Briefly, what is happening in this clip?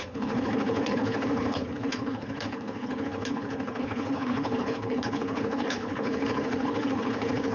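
Hydraulic press's pump motor humming steadily as the ram presses down on a hollow plastic toy.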